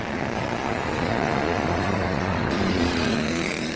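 Motor-vehicle and road-traffic noise: a steady engine hum under a wash of noise. It changes abruptly a little under three seconds in to a deeper hum with a few steady tones above it.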